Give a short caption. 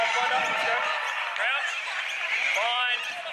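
Rugby league players shouting calls to each other on the field while packing down for a scrum, several voices overlapping without clear words.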